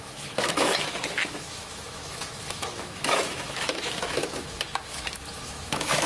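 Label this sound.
crawfish shells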